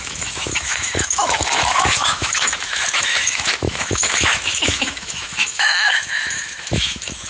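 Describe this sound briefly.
Dog making a few brief whining sounds while being petted, with close rustling and scratching of fur against the microphone.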